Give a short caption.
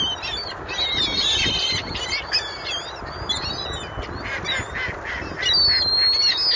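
A flock of gulls and Canada geese calling in repeated bursts of high, squealing cries, over a steady low rushing noise.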